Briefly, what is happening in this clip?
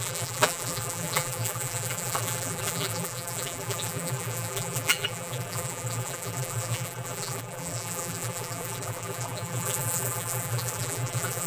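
Okoy (small-shrimp fritters) sizzling steadily as they shallow-fry in hot oil in a stainless steel pan, with a low hum underneath. Scattered sharp clicks and ticks from the metal spatula against the pan and spitting oil.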